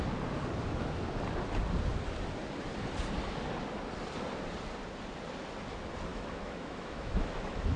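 Sea surf breaking and washing over shoreline rocks, with wind buffeting the microphone in gusts that are strongest near the end.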